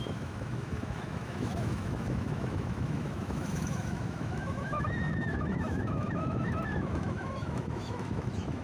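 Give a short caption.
Wind buffeting the microphone and road rumble from riding an electric scooter.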